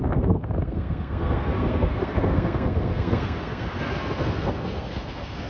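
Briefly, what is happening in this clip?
Airbus A350-900 jetliner's Rolls-Royce Trent XWB engines at takeoff thrust as it climbs out overhead.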